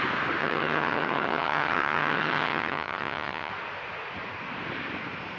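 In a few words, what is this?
airplane engine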